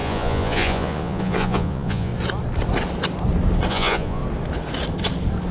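Gloved hands digging and scraping through coarse coral sand and rubble, a string of short scrapes and knocks with a longer scrape about four seconds in, over a steady low hum.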